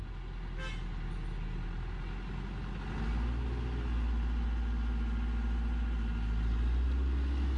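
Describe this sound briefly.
Diesel engine of a heavy truck loaded with acacia logs, labouring to climb a muddy slope.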